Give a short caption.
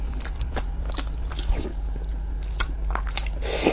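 Close-miked biting and chewing of hard-boiled eggs, with wet mouth clicks and smacks at irregular intervals, over a steady low electrical hum.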